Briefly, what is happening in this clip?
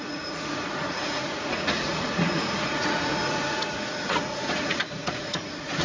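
Machinery running: a steady hum and a faint high whine with many sharp, irregular clicks and ticks.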